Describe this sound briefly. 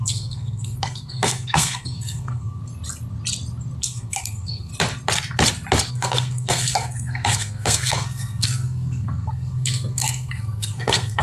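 Eating sounds: a metal spoon clicking and scraping against a plastic food container, with chewing, as many short irregular clicks.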